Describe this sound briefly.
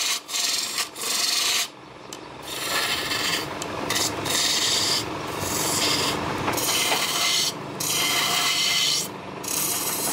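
Wood spinning on a lathe and worked by hand.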